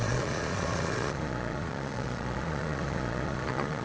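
Komatsu HB205-1 hybrid excavator's diesel engine running steadily. Its tone changes abruptly about a second in, and a faint high whine rises just before that.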